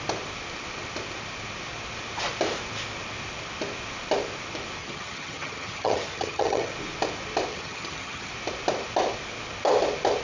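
Marker writing on a whiteboard: short scratchy strokes and taps coming in uneven clusters, with the busiest runs about five and a half to six and a half seconds in and again near the end.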